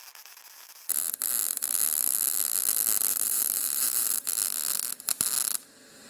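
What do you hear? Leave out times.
Wire-feed (MIG) welder arcing on a steel mower deck: a crackling, hissing arc over a faint steady hum, laid down in separate runs that start and stop.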